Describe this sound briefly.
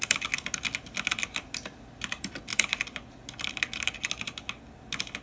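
Typing on a TeamWolf Zhuque TKL mechanical keyboard fitted with Kailh Speed Copper tactile switches. The keycaps are doubleshot ABS on the left half and laser-etched POM on the right. The typing is steady and irregular, under 50 words a minute, with a few brief pauses.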